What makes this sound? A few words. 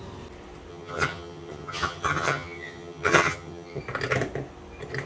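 kitchen knife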